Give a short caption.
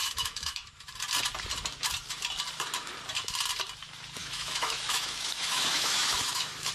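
Mini cordless electric chainsaw cutting cempedak branches: a dense run of crackles and snaps of wood.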